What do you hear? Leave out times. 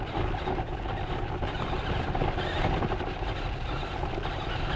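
RC monster truck driving over a trail of dry leaves, its motor and drivetrain whining steadily under the noise of the tyres on the leaves.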